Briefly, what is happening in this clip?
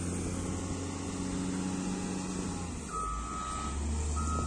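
Caterpillar 950 wheel loader's diesel engine running and revving up and down as the loader works.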